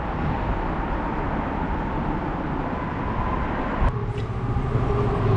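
A motor running with a steady hum under a wash of noise. A sharp click comes about four seconds in, after which a lower, louder hum sets in.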